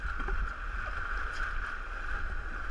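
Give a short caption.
Steady rush of whitewater rapids around a paddled inflatable boat.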